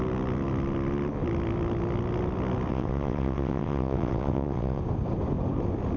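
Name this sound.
dirt bike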